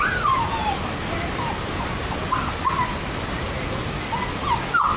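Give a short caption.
Samoyed puppies whimpering: short, high squeaky whines that rise and fall, coming in a few clusters.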